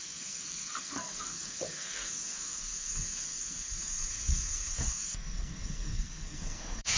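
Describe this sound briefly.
Steady hissing and sizzling of food cooking, with a few light clicks of stirring.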